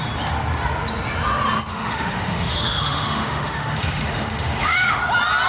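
Indoor volleyball rally in a large, echoing hall: sharp hits on the ball, the loudest about one and a half seconds in, and a flurry of sneaker squeaks on the court near the end. A steady hum of voices from the hall runs underneath.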